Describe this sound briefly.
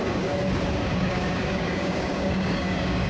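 Loaded autorack freight cars rolling past, a steady loud rumble of steel wheels on the rails.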